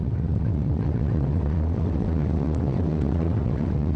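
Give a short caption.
Steel roller coaster train running at speed, heard from on board: a steady loud rumble of wheels on the track mixed with wind buffeting the microphone.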